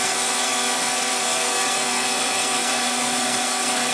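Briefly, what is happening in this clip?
Spindle of a Phlatprinter CNC mill running steadily as its bit cuts through a fibreglass sheet, a constant whine over cutting noise.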